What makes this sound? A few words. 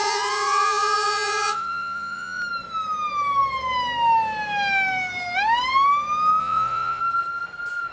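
siren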